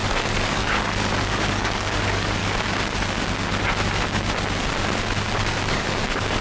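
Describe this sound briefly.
Steady hiss and faint crackle of an old film soundtrack, with a low hum underneath and a few faint ticks.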